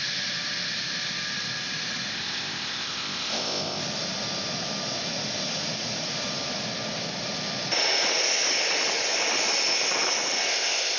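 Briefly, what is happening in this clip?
Fighter jet engines across several cuts.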